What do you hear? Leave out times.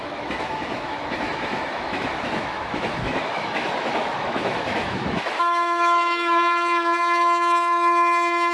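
Train horn blowing a long steady blast.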